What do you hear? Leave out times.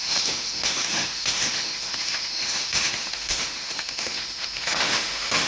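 Rattan cane being pulled down through the forest canopy: irregular sharp cracks and snaps of stems and branches with rustling leaves, a dozen or more over the stretch, some louder than others. A steady high-pitched hum runs underneath.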